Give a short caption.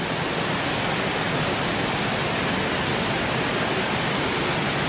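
Waterfall pouring into a rock pool.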